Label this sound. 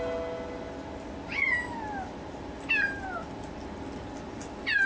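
kitten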